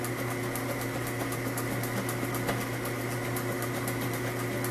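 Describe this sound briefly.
Delta bench-top drill press motor running steadily with a 7/64-inch bit, as the bit is fed down into a small nylon spacer to drill a pilot hole.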